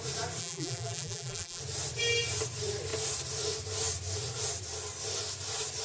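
Whiteboard duster rubbing back and forth across a whiteboard in repeated strokes as writing is wiped off, with one brief high squeak about one and a half seconds in.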